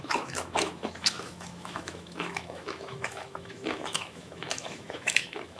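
Biting and chewing of crispy fried chicken, a broast leg piece, with many irregular sharp crackles from the breaded crust, and a sandwich being eaten alongside.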